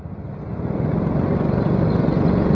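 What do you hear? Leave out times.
Go-kart engine running under way, heard from on board the kart.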